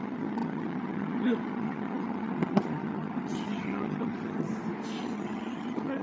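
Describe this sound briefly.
A football kicked on an artificial pitch.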